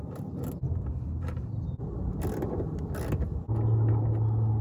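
A hand screwdriver working the screws where the fender meets the front bumper, with scattered light clicks, and a steady low hum lasting about a second near the end.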